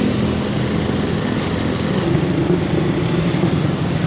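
A motor vehicle engine running steadily at idle, heard as a low, even hum, over general street traffic noise.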